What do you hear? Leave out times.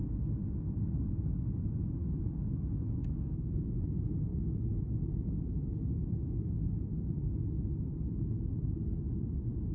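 Steady low rumble of jet engine and airflow noise inside the cabin of a Boeing 737-8 MAX with CFM LEAP-1B engines, on approach.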